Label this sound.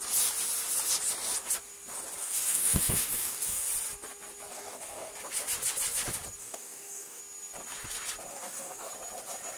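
compressed air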